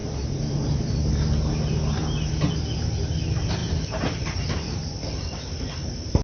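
Steady high-pitched insect chirring over a low background rumble, with a few faint clicks in the middle; it cuts off abruptly near the end.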